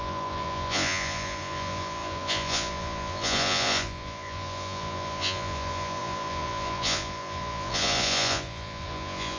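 Electric arc welding steel nuts together: sudden crackling bursts of the arc as tack welds are struck, two lasting about half a second and the rest brief pops, over a steady high whine.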